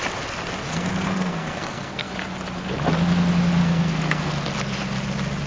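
An SUV's engine running, its low note rising and falling as the throttle changes, over a steady rush of tyre and road noise.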